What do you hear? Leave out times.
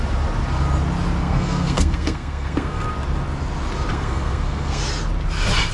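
Heavy diesel engine idling steadily, with scattered metallic knocks and clanks as someone climbs the steel steps and deck of an articulated dump truck and works the cab door.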